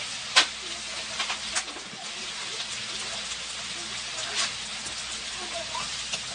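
Peppers, onion and sausage sizzling in a nonstick wok, a steady hiss with scattered sharp pops and crackles.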